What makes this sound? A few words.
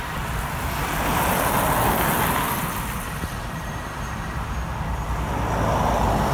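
car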